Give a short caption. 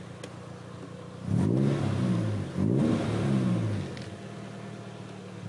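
Nissan SR20DE 2.0-litre four-cylinder engine of a 1992 S13 revved from idle.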